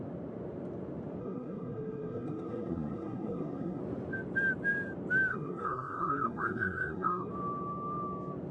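A person whistling a short, wavering tune of a few notes over steady road noise inside a moving car; a voice starts just before the end.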